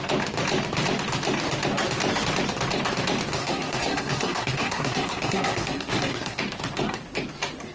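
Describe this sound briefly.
Boxing gym during a sparring session.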